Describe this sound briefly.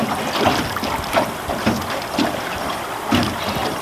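River water slapping and knocking against the hull of a drift boat in irregular short splashes, with wind noise on the microphone.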